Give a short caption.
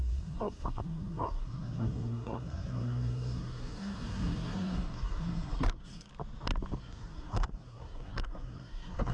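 Jet ski engine running at speed, its pitch shifting now and then.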